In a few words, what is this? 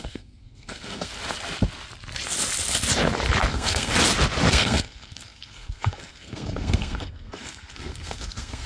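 bubble wrap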